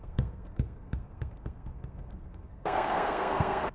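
A basketball being dribbled, bouncing about two to three times a second. About three seconds in, a loud burst of hissing noise lasting about a second cuts in and stops abruptly.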